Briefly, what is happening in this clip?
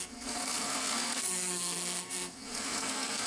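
A hand-held electric rotary tool with a small cutter grinding a spiral groove into a wooden spindle held in a lathe.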